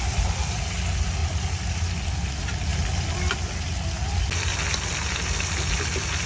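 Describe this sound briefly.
Whole chicken cooking in its juices in a metal wok, the liquid sizzling steadily while a metal ladle scoops and pours it over the chicken.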